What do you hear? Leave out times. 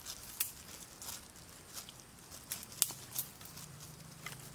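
Dry twigs and firewood snapping and crackling in a dozen or so irregular sharp cracks.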